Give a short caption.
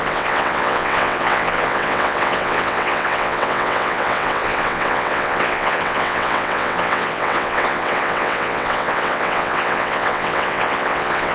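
Audience applauding, steady sustained clapping that holds at an even level throughout.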